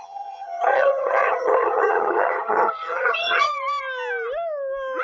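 Podenco howling: one long drawn-out howl that slides down in pitch over the first two seconds, turns rough for a while, then rises again after about three seconds and wavers on.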